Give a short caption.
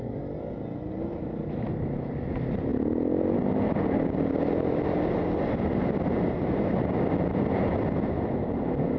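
Off-road motorcycle engine running and revving up and down in pitch on a rough dirt and gravel ride, under heavy wind rush and rattling.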